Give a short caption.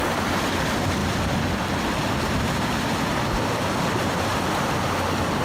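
Sea waves washing on a shingle beach: a steady hiss of surf that slowly fades.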